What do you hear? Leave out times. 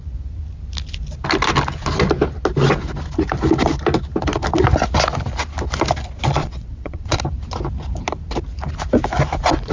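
Plastic clicking and clattering as pens and small items are handled in a clear acrylic two-tier drawer case.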